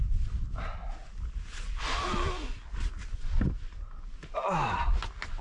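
A hiker breathing hard, out of breath from a steep climb, with two long breaths about one and a half seconds in and about four and a half seconds in. Near the end, boots knock sharply on rock as he gets up and steps off.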